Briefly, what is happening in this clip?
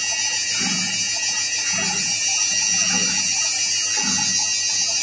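Candy CS 105 TXT R washing machine on its spin cycle.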